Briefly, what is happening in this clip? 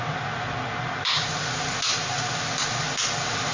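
Steady low kitchen hum with five sharp clicks and knocks.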